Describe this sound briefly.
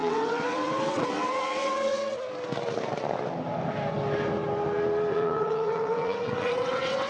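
Formula One race cars' high-revving engines running hard on a circuit. The pitch rises and falls again and again as the cars accelerate, shift gear and slow for corners.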